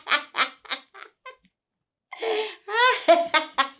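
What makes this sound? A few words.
laughter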